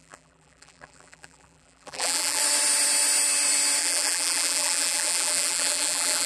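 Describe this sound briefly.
A few handling clicks.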